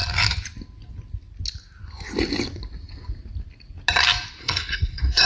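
A person chewing a mouthful of cabbage soup close to the microphone, in several short, wet, crunchy bursts, the loudest near the end.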